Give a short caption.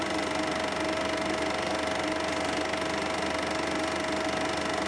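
Cine film projector running: a steady mechanical whirr with a constant high hum that does not change.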